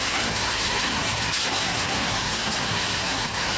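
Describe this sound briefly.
Engine on the horse-drawn forecart running steadily to drive a Case International inline small-square baler, with a constant low hum and the baler's mechanical clatter over it.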